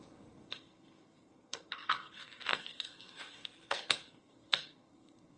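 Clear plastic acetate cake collar rustling and crinkling as it is wrapped around a crepe cake, a run of crinkles with a few sharp snaps from about one and a half seconds in to about five.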